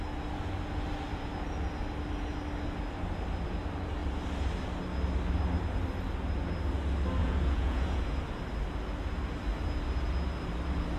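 Steady low rumble of road traffic, with no single passing vehicle standing out.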